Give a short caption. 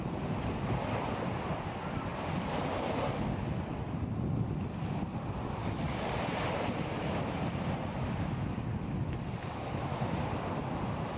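Small sea waves breaking on a sandy beach and washing up the shore.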